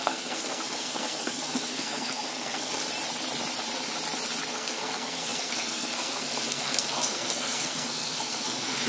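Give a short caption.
Aloo kachoris deep-frying in hot refined oil in a steel kadai: a steady sizzle and bubbling with a few faint crackles.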